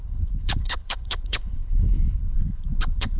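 Magpie chattering: two quick rattling runs of harsh clicks, about five a second, the first about half a second in and the second near the end.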